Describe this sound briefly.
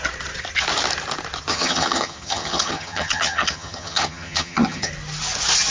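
Irregular rustling and crinkling with scattered sharp clicks and crunches, like something being handled and crumpled.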